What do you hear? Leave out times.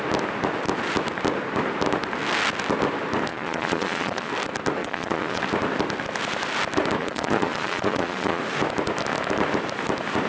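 Fireworks going off in a continuous, rapid barrage of bangs and crackling, with a few louder bangs scattered through.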